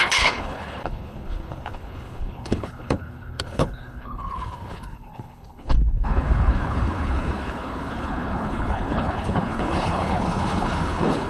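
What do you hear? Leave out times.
A few clicks and knocks.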